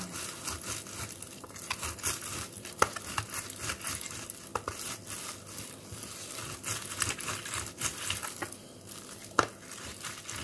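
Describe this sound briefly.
Disposable plastic food-handling gloves crinkling and rustling as gloved hands rub and press a raw whole chicken, with a few sharp clicks along the way.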